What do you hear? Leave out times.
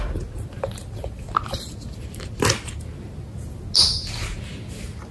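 Hands handling small plastic containers close to the microphone.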